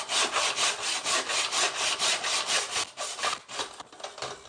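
Nobex mitre saw, a hand saw running in a mitre frame, cutting through wooden picture-frame moulding at a 45-degree angle with quick, even back-and-forth strokes that fade out near the end.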